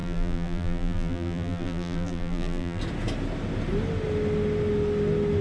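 Backhoe's diesel engine running steadily, heard from inside the cab, with a few light clicks around the middle. About three and a half seconds in, a steady whine starts and holds.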